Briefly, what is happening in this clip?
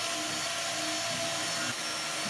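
Cordless drill spinning a wire brush wheel against stainless steel rack tubing, a steady hissing whir, as the metal is cleaned up.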